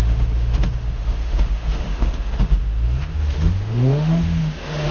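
Suzuki Samurai's four-cylinder engine heard from inside the cab while driving off-road, with scattered knocks and rattles. About three seconds in the engine revs up, dips briefly near the end, then climbs again.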